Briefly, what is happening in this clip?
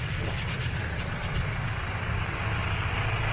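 A van drives past on wet asphalt.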